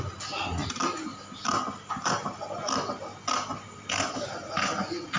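Tailor's scissors cutting through fabric in a steady run of snips, about one every half second or so, starting about half a second in.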